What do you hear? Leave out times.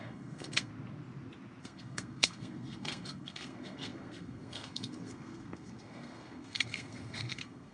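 Small knife whittling a wooden toggle: a run of short, irregular scraping cuts as the blade shaves the wood flat, over a faint low rumble.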